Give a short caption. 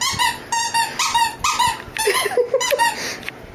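A squeaky dog toy squeaking over and over in short bursts of quick squeaks, about eight bursts, while a puppy bites at it.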